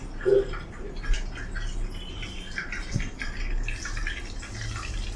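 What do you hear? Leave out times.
Coated mutton kababs deep-frying in hot oil: a steady sizzle with dense crackling and popping.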